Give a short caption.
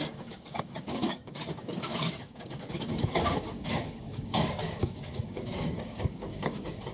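Knife chopping bell pepper strips on a plastic cutting board.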